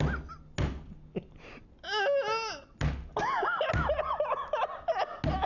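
A man laughing hysterically in high-pitched bouts, with several sharp knocks among them.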